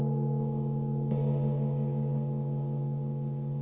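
A gong ringing on after a strike: several steady low tones slowly fading, with a slight wavering. About a second in, a light second stroke briefly lifts the ringing.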